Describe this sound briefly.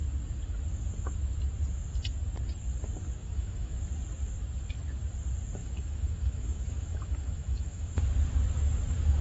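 A steady, high-pitched, pulsing insect chorus.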